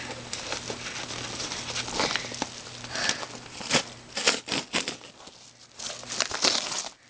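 A yellow padded mailer envelope being pulled and torn open by hand. Its paper and plastic crinkle continuously, with several sharp crackles in the second half.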